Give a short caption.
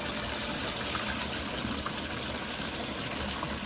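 Spring water pouring steadily from a pipe and splashing onto the rocks below.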